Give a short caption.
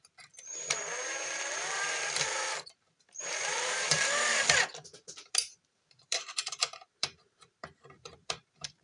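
Bosch cordless drill/driver driving a bolt into an e-bike battery mounting plate, running in three bursts.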